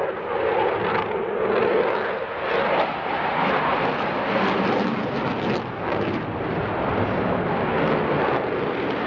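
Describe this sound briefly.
Jet aircraft flying a display pass: a loud, steady rushing roar that swells and dips slightly.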